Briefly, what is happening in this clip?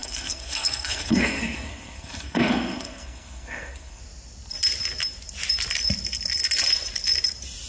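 Small bell jingling in quick clusters as a cat wand toy is shaken and batted by a kitten.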